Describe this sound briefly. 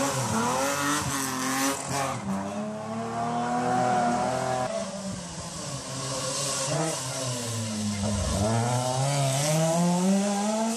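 Rally car engines revving hard and dropping away again and again as they brake, shift and accelerate through a wet hairpin, with the pitch climbing and falling several times. A steady hiss of rain and spray from the wet road runs underneath.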